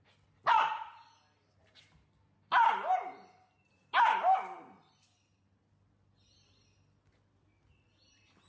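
Samoyed puppy barking three times, about half a second in, about two and a half seconds in and about four seconds in, at a small parrot in front of it.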